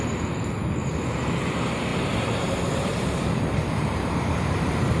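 Steady outdoor road-traffic noise, a constant hiss and rumble, with wind on the phone's microphone.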